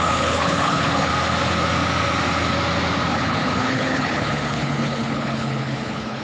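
Diesel engine of a large intercity bus running as the bus pulls away, slowly fading. The engine note changes about four seconds in.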